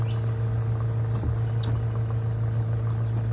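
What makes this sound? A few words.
laundry machine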